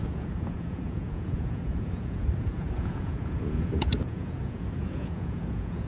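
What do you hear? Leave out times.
Steady low outdoor background rumble, broken by a few sharp clicks and clinks of utensils and dishes on a wooden table.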